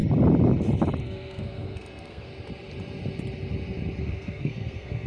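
Outdoor wind rumbling and buffeting the microphone, with a faint steady hum underneath; a louder passage at the start stops about a second in.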